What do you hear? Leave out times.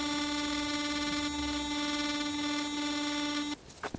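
Electric sonic toothbrush buzzing steadily, its head pressed against the bottom edge of an iPhone XS to brush dust out of the speaker grille and charging port.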